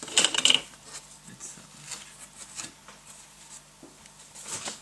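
Cardboard box and paper being handled: a short loud rustle about half a second in, then soft scattered rubbing and tapping, with more rustling near the end.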